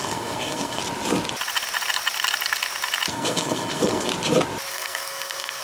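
Light metallic clicks and scrapes of a steel pin punch against a pin as it is driven into a hole in the cast-iron frame of a 1902 eyelet press, with two sharper clicks in the second half.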